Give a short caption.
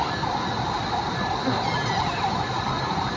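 Continuous outdoor animal chorus: a steady high-pitched drone over a constant chatter of short chirping calls.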